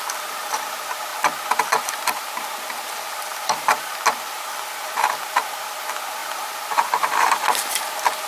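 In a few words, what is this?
elk footsteps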